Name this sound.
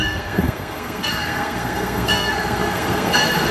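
train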